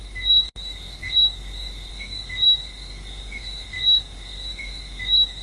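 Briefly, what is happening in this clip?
Waterfall rushing, a steady full hiss.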